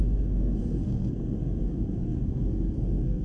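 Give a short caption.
Steady low rumble inside the cabin of a Garuda Indonesia Boeing 737 jet airliner during its descent.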